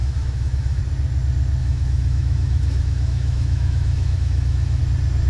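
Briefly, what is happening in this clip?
Several GE CC 205 diesel-electric locomotives heading an empty coal train, pulling away under power with a deep, steady engine drone that grows louder as they approach.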